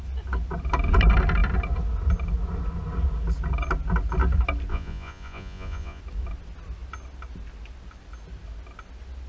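Boat motor running at low speed while the boat comes alongside a dock, louder for a second or so about half a second in, with a few knocks and clatter.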